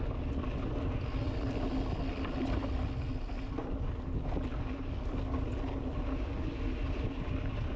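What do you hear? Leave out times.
A motor running at a steady, unchanging speed, its hum holding one pitch, with heavy wind rumble on the microphone.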